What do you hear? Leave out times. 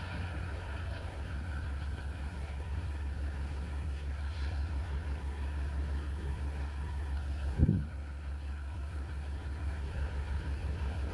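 Diesel locomotive (GE TE33AC, V12 engine) running with a steady low, pulsing rumble as it rolls slowly closer.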